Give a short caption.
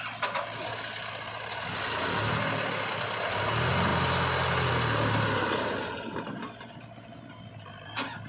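Diesel engines of a JCB 3DX backhoe loader and a Sonalika DI 35 tractor running, with a bucket of soil tipped into the tractor trolley and a few sharp knocks. The tractor engine revs up in several swells as it pulls away with the loaded trolley.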